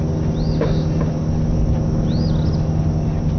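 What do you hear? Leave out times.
Outdoor summer ambience: a steady high insect drone under a low hum.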